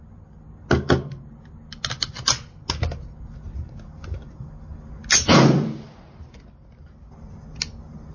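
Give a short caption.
Small metallic clicks of 300 Blackout cartridges being pressed one by one into an AR rifle magazine. Four loud rifle shots ring out on the range.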